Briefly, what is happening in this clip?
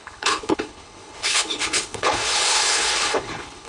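Hard plastic and metal casing parts of a Kingsong S20 electric unicycle knocking and clattering as they are handled and lifted off.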